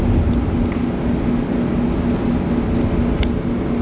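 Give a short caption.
Steady low mechanical hum with a rumble underneath, as of an idling engine.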